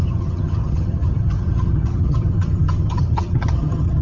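Horses' hooves clip-clopping on a tarmac road at a trot, heard from inside a car, with irregular sharp strikes that come more often in the second half. A steady low rumble runs underneath.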